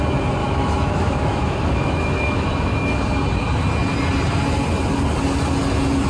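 Steady hum and drone of woodworking factory machinery, with a faint high whine in the middle; it cuts off abruptly at the end.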